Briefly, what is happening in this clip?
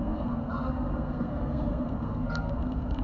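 A few short, faint Canada goose honks over a steady low outdoor rumble.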